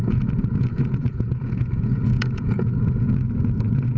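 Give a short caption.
Steady rumble and wind noise on a moving action camera riding along a sandy dirt singletrack, with scattered sharp knocks and rattles from bumps in the trail.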